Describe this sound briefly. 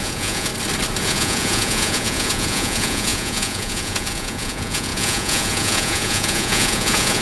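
Continuous rumbling noise of a violent windstorm.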